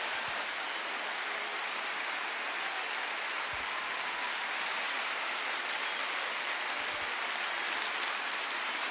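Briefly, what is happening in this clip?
A large crowd applauding steadily.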